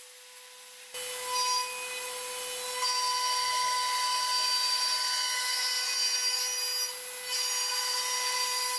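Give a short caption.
CNC router spindle whining at a steady high pitch while its bit routes a groove into a wooden board.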